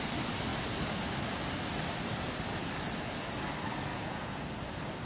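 Steady hiss of steam from two standing LMS Stanier Class 5 4-6-0 steam locomotives, slowly getting quieter.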